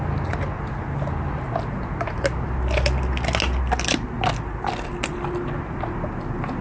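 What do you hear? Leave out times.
Blue Bay Shepherd chewing a raw turkey carcass: scattered wet crunches and cracks of bone and meat between its teeth.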